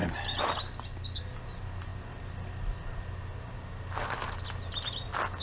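Birds chirping a few times over a steady low hum, with a couple of brief knocks about half a second in and near the end.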